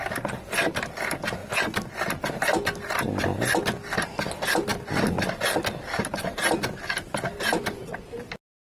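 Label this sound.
hand pump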